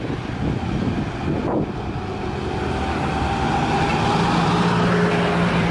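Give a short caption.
Heavy traffic on a steep climb: Hino, Isuzu and Mitsubishi Fuso diesel trucks grinding slowly uphill with their engines under load, with cars and motorcycles passing. The engines' pitch rises and falls now and then as the trucks change speed.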